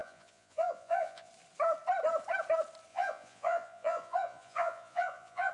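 Beagles giving voice on a rabbit's track: a fast run of short, clear barks, two to three a second, with some calls overlapping.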